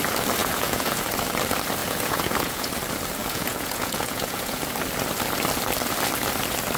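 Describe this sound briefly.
Hard rain pouring down steadily, a dense patter of drops heard from under a tarp awning.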